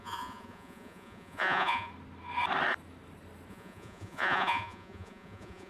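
Glass jar clinking and knocking against the blender jug as oats are tipped in: a faint clink at the start, then three loud knocks, each with a short ringing tone, about one and a half seconds in, near three seconds, and about four and a half seconds in.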